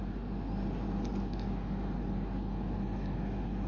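Steady low background rumble and hiss with no distinct event.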